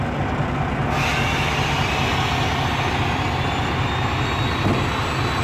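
Semi-truck tractor's diesel engine idling steadily, with a steady hiss joining in about a second in.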